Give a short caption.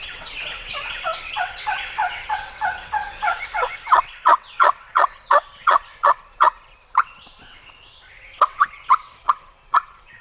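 Wild turkeys calling.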